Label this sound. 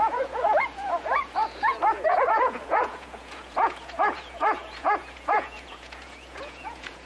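dog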